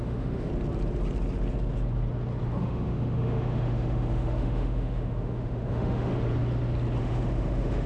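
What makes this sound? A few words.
boat engine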